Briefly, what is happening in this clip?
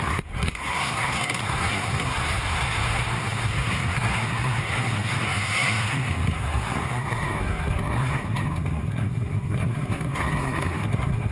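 Jump plane's propeller-engine drone and wind rushing through the open door.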